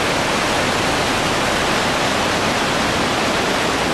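Underground waterfall and whitewater rushing steadily inside a cave.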